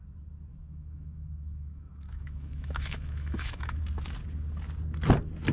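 Footsteps and movement, with rustling handling noise over a low steady rumble of wind on the microphone; a string of short knocks builds up partway through and one sharp knock comes near the end.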